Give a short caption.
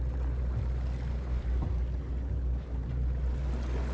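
Boat engine running steadily, a constant low rumble and hum, with water washing along the hull.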